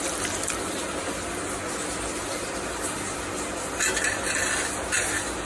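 Low steady background noise with two light clicks, about three and a half and five seconds in.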